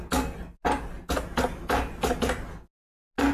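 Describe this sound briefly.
Computer keyboard keystrokes: about a dozen sharp clicks in irregular runs.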